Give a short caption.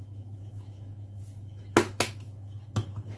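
Scattered sharp clicks and knocks of a spice jar and a small ceramic bowl being handled on a wooden cutting board while dry spices are mixed by hand.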